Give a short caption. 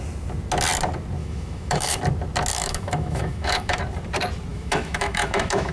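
Hand socket driver loosening the 7/16-inch nuts on the tonneau cover's aluminium rail bolts.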